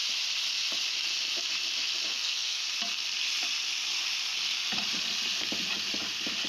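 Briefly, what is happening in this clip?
Chopped shawarma meat and merguez sausages sizzling steadily in a hot, smoking pan.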